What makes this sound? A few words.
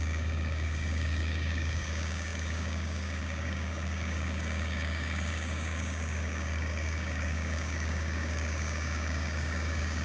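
engine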